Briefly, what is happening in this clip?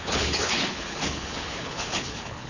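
Interior noise of a New York City Subway 4 train car running on elevated track.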